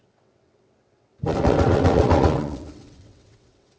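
The 64-foot diaphone pipe of the Midmer-Losh pipe organ sounding at its open top end, where a plastic bag over the opening flaps in the air blast. It comes in suddenly about one and a half seconds in as a loud, rapid pulsing flutter, stays loud for about a second and a half, then dies away as the note is shut off.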